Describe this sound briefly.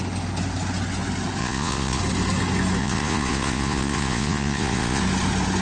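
An engine running steadily with a low drone.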